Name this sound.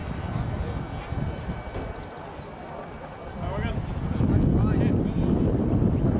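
wind noise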